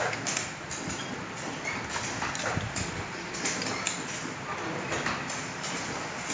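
Bench-mounted hand press filling disposable lighters with LPG: short sharp clicks and brief hisses of gas come irregularly, a few times a second, over a steady background noise.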